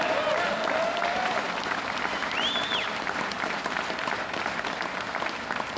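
Audience applauding, a dense patter of many hands clapping, with a short high whistled note about halfway through.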